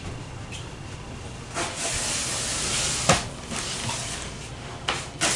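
Aerosol hair spray can hissing in several bursts as it is sprayed onto the hair, the longest lasting about a second and a half.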